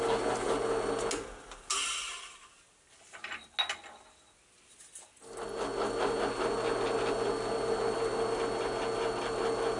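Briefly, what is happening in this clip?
Drill press running and drilling into an aluminium block: a steady motor hum with cutting noise, cut off abruptly at several points.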